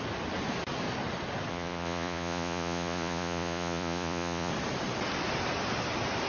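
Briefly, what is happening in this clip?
Mountain stream rushing and splashing over boulders in a rocky gorge, a steady white-water rush. It changes suddenly in loudness and tone several times as the shots change.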